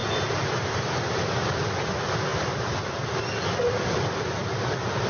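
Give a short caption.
Steady rain on a wet, jammed road, mixed with the low hum of slow city traffic: cars, buses and motorbikes creeping through the water.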